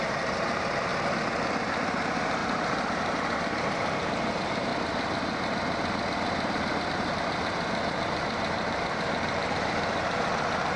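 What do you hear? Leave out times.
A 1981 Chevrolet Citation's four-cylinder engine running steadily at an even speed, with no revving. It is heard through a worn, low-quality mono VHS camcorder recording.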